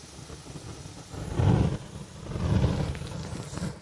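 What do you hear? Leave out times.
Rushing whoosh of burning paper flaring up into a large blaze.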